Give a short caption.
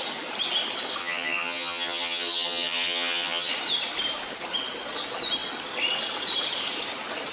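Tropical rainforest ambience: many birds chirping and trilling, overlapping without pause, over a steady rush of falling water.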